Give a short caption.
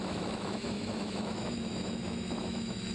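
TBS Discovery quadcopter's brushless motors and propellers humming and whining in flight, the pitch rising and dipping slightly with the throttle, heard from the onboard camera with gusts of wind noise on the microphone.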